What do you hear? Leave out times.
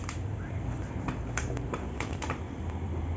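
A dog biting a plastic bottle wrapped in cloth, the bottle crackling and clicking sharply under its teeth.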